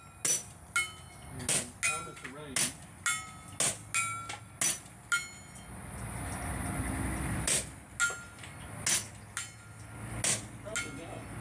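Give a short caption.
Two suppressed Browning Buck Mark .22 pistols firing subsonic rounds, giving sharp cracks.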